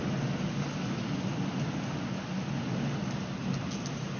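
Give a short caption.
Heavy downpour of rain falling on pavement, a steady, even sound.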